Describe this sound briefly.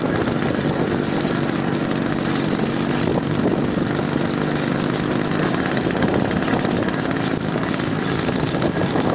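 A vehicle engine running.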